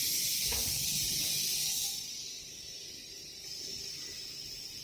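Loud hiss of a pressurised jet released on a rebonded foam making machine, cutting in sharply as it is opened. It eases after about two seconds and keeps going. There is a low thump about a second in.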